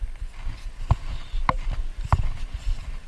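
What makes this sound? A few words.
footsteps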